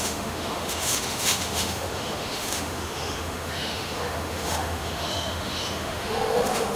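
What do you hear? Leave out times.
Dry leaf litter crackling and rustling as an Australian brush turkey chick scratches and pecks through it.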